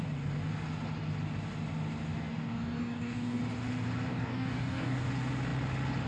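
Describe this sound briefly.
2-ton diesel truck engine heard from inside the cab, running steadily.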